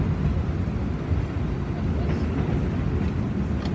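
Freight train of covered grain hopper cars rolling past: a steady low rumble of steel wheels on the rails, with a few faint clicks.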